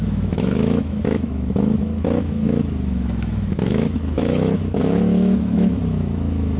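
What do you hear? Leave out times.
Polaris Scrambler 4x4 ATV engine revving up and down over and over as the throttle is opened and closed, with frequent clattering knocks from the quad jolting over rough ground.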